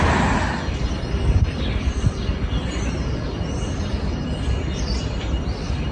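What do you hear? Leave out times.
Road traffic.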